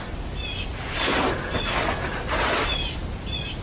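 Blue jays squawking, faint: two harsh calls about a second and a half apart, with a few fainter short high notes between them.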